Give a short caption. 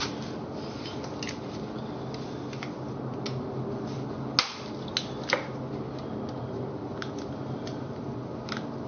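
Scattered small metallic clicks and taps of a hand tool on the screws holding a motorcycle's front mudguard as they are undone.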